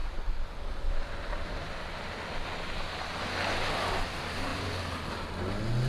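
Kia Sportage on 31-inch tires driving past on a muddy dirt track: a rush of tyre and mud noise that swells as it passes about three and a half seconds in, with wind on the microphone. Near the end the engine revs up as it pulls away.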